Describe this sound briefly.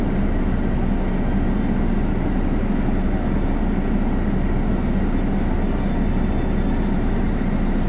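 Cabin noise inside a Scania Castrosua New City 18-metre articulated CNG bus: steady engine drone and rolling noise, with a faint high steady whine.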